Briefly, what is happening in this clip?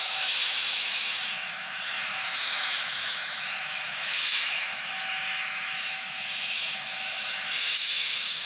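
Twin turboshaft engines of a McDonnell Douglas MD902 Explorer helicopter running during start-up: a steady high whine and hiss with a faint steady tone under it, swelling and easing slightly in loudness.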